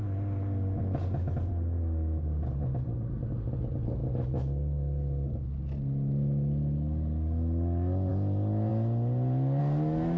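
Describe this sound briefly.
Big-turbo Ford Focus ST engine and exhaust pulling up through the revs and lifting off, again and again, the pitch climbing and dropping. On the lift-offs there are sharp crackles and pops from its stratified pop tune.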